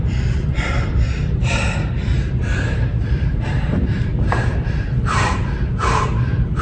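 A man panting hard from exertion mid-workout, quick heavy breaths in and out about two to three a second.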